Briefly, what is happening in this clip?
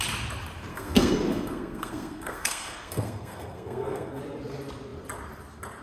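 Table tennis ball in play, a run of sharp clicks off bats and table, with a few louder knocks that ring on briefly in a large room.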